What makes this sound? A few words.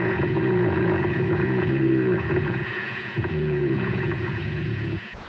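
bear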